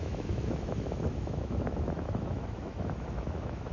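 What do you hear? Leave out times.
Ocean surf breaking and washing up the beach in a steady rush, with wind buffeting the microphone and adding a low rumble and crackle.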